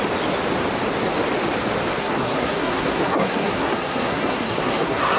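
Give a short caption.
Fast, shallow river rushing over stones.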